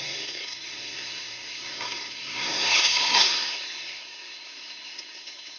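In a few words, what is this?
dirt bike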